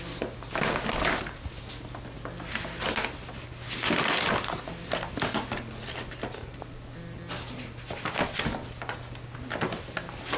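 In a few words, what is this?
paper bag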